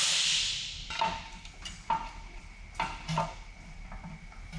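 A cordless power tool runs briefly on a bolt of a Nissan GU Patrol front swivel hub's kingpin cap about a third of half a second in, and its noise fades over about a second. A few light metallic knocks and clicks follow as the parts are handled.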